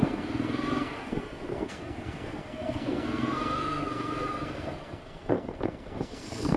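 Single-cylinder Honda CRF300 motorcycle engine running at low speed as the bike is ridden slowly and brought to a stop, its note rising a little in the middle. A few sharp knocks come in the second half.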